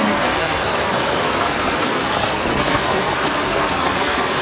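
Floodwater rushing through a street in heavy rain: a steady, even noise of running water and falling rain.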